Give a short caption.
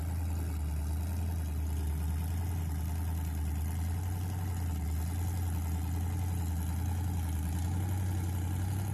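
Cadillac CTS-V drag car's V8 idling at the starting line.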